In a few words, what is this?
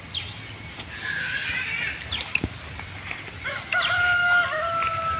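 rooster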